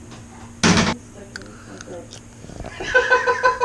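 A young child's voice making a wordless, wavering vocal noise near the end, pulsing rapidly on one pitch. About a second in there is a short, loud breathy burst.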